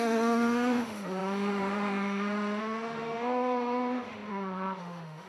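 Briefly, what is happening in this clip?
Rally cars at speed on gravel forest stages, engines revving hard and changing gear as they pass, in several short clips that cut abruptly.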